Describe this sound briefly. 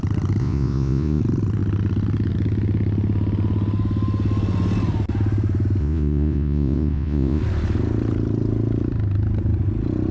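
Motorcycle engine running continuously, the low engine note steady throughout.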